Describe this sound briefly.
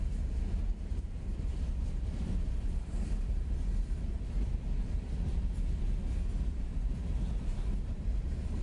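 A CSX freight train of open-top coal hopper cars rolling steadily past at close range: a loud, continuous low rumble with wheel clatter over the rails.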